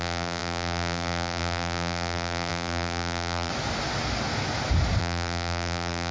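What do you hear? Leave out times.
Small waterfall pouring down a rock face into a shallow pool, a steady rushing splash.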